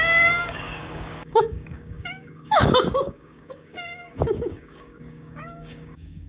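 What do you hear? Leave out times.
A domestic tabby cat meowing over and over.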